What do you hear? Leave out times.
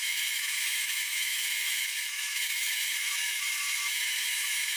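Bench disc sander running with a steady whine as small wooden pieces are pressed against the spinning abrasive disc. The grinding hiss of the sanding flickers as each piece touches and lifts off.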